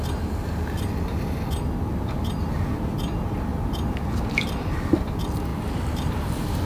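Electric potter's wheel running with a quiet low hum while wet clay squishes under the hands and a sponge, with faint regular ticks about one and a half times a second. A brief squeak about four and a half seconds in and a small click just after.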